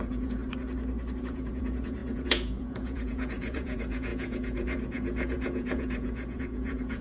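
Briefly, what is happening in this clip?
A penny scratching the coating off a paper lottery scratch ticket: fast, continuous scraping strokes.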